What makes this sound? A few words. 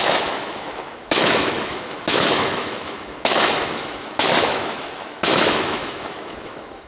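fireworks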